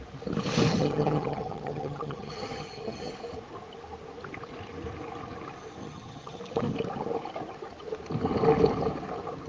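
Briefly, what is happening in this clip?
Scuba diver breathing through a regulator underwater.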